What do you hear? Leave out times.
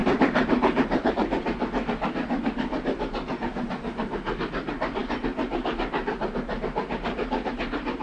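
DR Class 99.23–24 narrow-gauge steam tank locomotive working hard, its exhaust beating rapidly and evenly as it draws away and fades into the distance.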